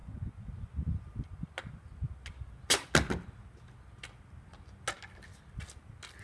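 Hockey stick being worked on an asphalt driveway: scattered sharp clicks of the stick blade striking the ground and the puck or ball, with two loud cracks close together about two and a half seconds in.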